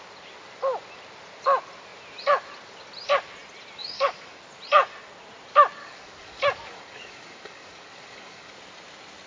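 Tawny eagle calling: a run of about ten short calls, each dropping in pitch, spaced a little under a second apart, that stops about six and a half seconds in.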